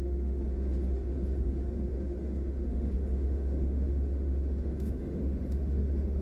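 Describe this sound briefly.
Car engine and road rumble heard from inside the cabin while driving.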